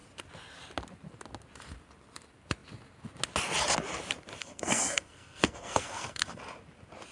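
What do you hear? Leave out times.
Close handling noise of a plastic baby doll and its things being moved about: rustling of cloth and plastic.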